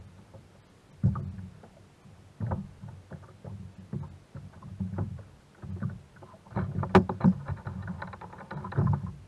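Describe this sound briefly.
Water lapping and slapping against the plastic hull of a sit-on-top kayak, with irregular knocks and thumps of gear being handled on the hull, carried through the camera fixed to the kayak.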